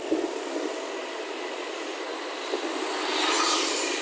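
Traffic noise from a near-empty street: a steady hiss of passing scooters and cars, growing louder about three and a half seconds in as a vehicle comes closer.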